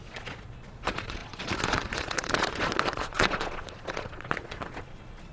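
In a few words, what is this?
plastic bag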